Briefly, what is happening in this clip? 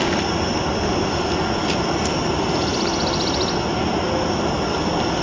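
Steady rushing hiss of a propane camp-stove burner heating a coffee percolator.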